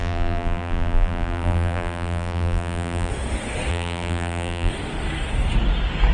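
Vehicle noise: a low, uneven rumble under a steady hiss, swelling about five and a half seconds in.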